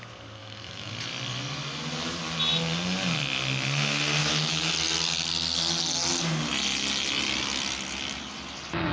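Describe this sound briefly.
Small 70cc motorcycle engines running under acceleration, the engine note growing louder as a bike approaches, its pitch climbing and dropping back as it shifts up a gear.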